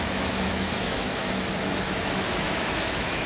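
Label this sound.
machinery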